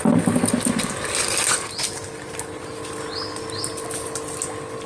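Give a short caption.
Water splashing and sloshing as an aluminium bowl of baby livebearer fish is handled at the tank.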